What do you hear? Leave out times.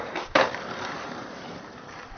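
Skateboard wheels rolling over concrete and rough asphalt.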